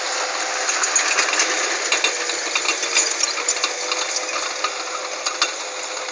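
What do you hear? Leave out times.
Komatsu D31PX crawler bulldozer's diesel engine running steadily as the dozer travels.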